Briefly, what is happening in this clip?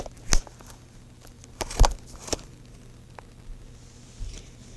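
Handling noise of a fallen camera being picked up and repositioned: scattered small clicks and knocks.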